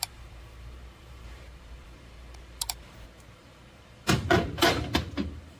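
Light metal clinks as burner caps are set on a gas stove, a pair near the start and another about two and a half seconds in, then a cluster of louder metal clanks about four seconds in as a metal pan-support grate is set down over the burners.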